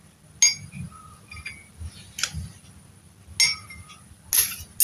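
Kitchenware being handled: four light, ringing clinks about a second apart, then two sharper, louder knocks near the end.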